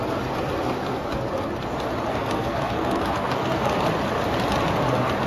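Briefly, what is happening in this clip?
Model freight train's coal hopper cars rolling past on the track: a steady rumble of wheels on the rails.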